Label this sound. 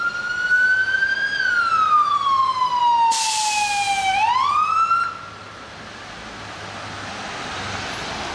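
siren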